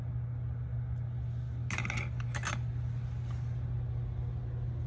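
Kawasaki Zephyr 1100 clutch plates, steel and friction, clinking against each other and a metal tray as they are moved: two short, bright metallic clinks about one and a half seconds in, over a steady low hum.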